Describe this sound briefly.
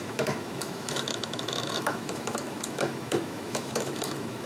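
Irregular light clicks and taps as a metal hook and rubber bands knock against the clear plastic pegs of a rubber-band loom while bands are put back onto the pegs.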